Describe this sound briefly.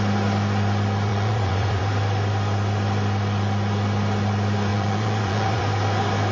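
Small propeller airliner's engines droning steadily inside the cabin.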